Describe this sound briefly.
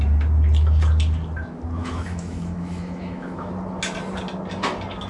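Scattered light clicks and knocks of small parts being handled as a cable is fitted to a bicycle handlebar, over a low background hum.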